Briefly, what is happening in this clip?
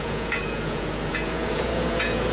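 Caterpillar 906H compact wheel loader's diesel engine running steadily.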